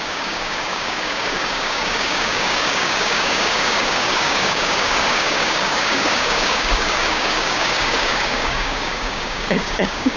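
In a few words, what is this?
stream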